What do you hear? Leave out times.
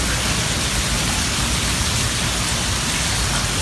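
Steady rain falling on trees, grass and a lake, an even hiss of many drops.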